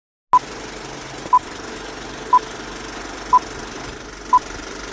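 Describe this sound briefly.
Film-leader countdown.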